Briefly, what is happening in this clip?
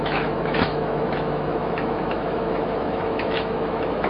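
Irregular light clicks and short rustles from long leg braces and their straps being handled and adjusted, over a steady background hiss with a faint hum.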